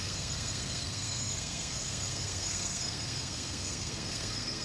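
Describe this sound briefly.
Norfolk Southern diesel freight locomotives working upgrade, their deep engine drone slowly fading as double-stack container well cars roll past. High-pitched wheel flange squeal sounds throughout as the wheels grind around the tight curve.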